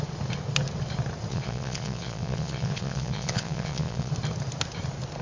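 Wood fire crackling: irregular sharp pops and snaps over a steady low rumble of the flames.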